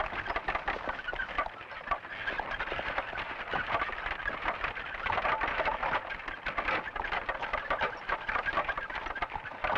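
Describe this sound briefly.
Wooden spoked wheels of a horse-drawn cart rolling over stony ground.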